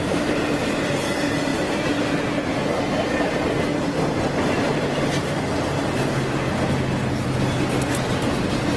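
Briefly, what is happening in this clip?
Double-stack intermodal freight train's well cars rolling past: a steady rumble of steel wheels on rail, with clicking as the wheels cross rail joints.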